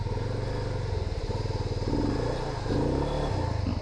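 Yamaha FZ25's single-cylinder engine labouring under load on slippery mud, revving up in surges about two and three seconds in as the bike bogs down and gets stuck.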